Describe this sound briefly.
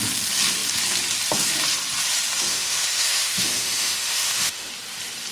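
Sliced onions frying in hot oil in a pan with a loud sizzle, stirred with a spatula that scrapes against the pan.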